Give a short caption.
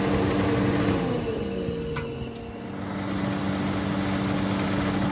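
Belt-driven restaurant exhaust hood fan with a new 110-volt motor starting up.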